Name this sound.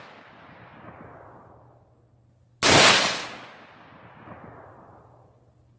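rifle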